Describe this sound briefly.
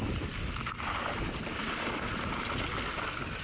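Wind rushing over the camera microphone and a steady rumble of knobby mountain-bike tyres rolling over a dirt and loose-rock trail, with occasional brief clatters from the bike over bumps.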